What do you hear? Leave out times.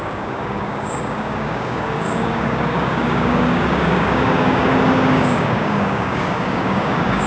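Road traffic passing: a vehicle's engine and tyre noise swells, its tone dropping in pitch as it goes by.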